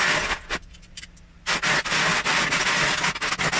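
Loose LEGO bricks clattering and rattling as a hand rummages through them in a plastic storage tub: a short rattle near the start, a second or so of near quiet with a few clicks, then steady clattering from about one and a half seconds in.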